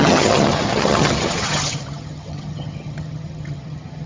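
Splashing as a swimmer dives under the surface of a swimming pool, loudest in the first two seconds. It then fades to a low steady hum.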